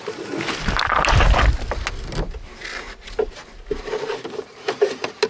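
Rope and gear being handled at a canoe: rustling, with a louder burst about half a second in, then a run of light scattered knocks and clicks, a few with a short hollow ring.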